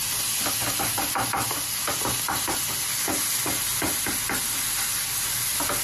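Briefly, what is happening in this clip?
Onions and tomatoes sizzling in a nonstick frying pan.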